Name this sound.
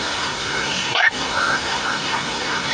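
water park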